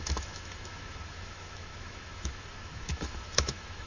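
Typing on a computer keyboard: a quick run of keystrokes at the start, a sparser stretch of a few taps for about two seconds, then another quick run of keystrokes near the end.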